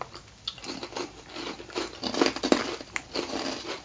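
People biting into and chewing small crunchy Amanoya Petit Kabukiage rice crackers: an irregular run of quiet crunches.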